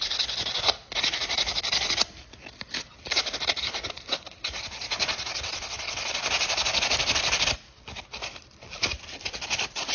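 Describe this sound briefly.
Sandpaper rubbed by hand over small die-cast metal toy truck parts to smooth the surfaces.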